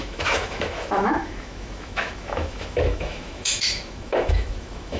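A person's footsteps and a dog's paws moving on a wooden floor: scattered soft thumps and scuffs, with a sharp high click just before three and a half seconds in.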